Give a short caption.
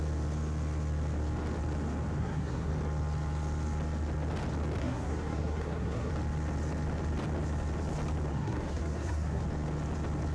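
Small motorboat's engine running steadily at high speed, loud and unchanging, with water rushing past the hull.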